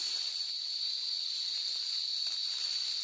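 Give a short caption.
Cicada singing: a steady, high-pitched unbroken buzz.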